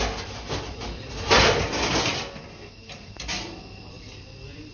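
Kitchen handling noises: short knocks and rustles, the loudest a scraping, sliding sound of under a second about one and a half seconds in.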